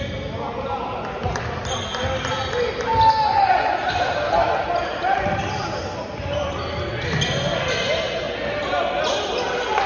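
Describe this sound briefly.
Basketball being dribbled on a hardwood gym floor, with repeated bounces, under voices from players and spectators that echo in the large hall.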